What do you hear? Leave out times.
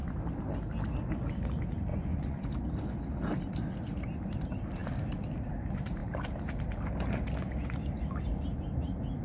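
Mute swans dabbling and feeding at the water's surface: irregular small splashes, drips and bill clicks over a steady low rumble.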